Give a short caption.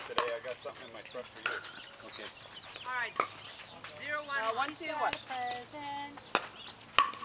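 Paddles striking a plastic pickleball, sharp pops in quick runs during rallies, with the ball bouncing on the hard court between hits.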